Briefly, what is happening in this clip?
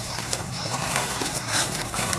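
Scattered clicks and knocks of plastic and metal parts as an e-scooter and its charging cable are handled.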